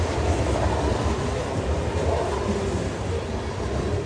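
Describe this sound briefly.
Loaded covered hopper cars of a freight train rolling past.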